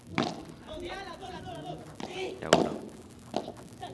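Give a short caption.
Padel ball struck back and forth with padel rackets in a long rally.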